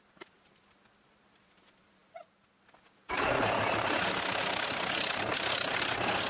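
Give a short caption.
Wood lathe spinning a pine log blank while a gouge roughs it down, a steady loud hissing cut over the hum of the lathe.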